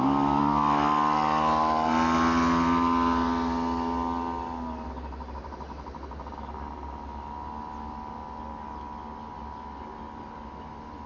At level crossing, Birds, Train traveling through, The weather is very hot
Zoom H2n MS+XY